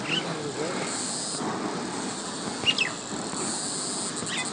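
Steady high-pitched insect drone that grows louder and pulses rapidly near the end, with three short bird chirps, the loudest about three seconds in.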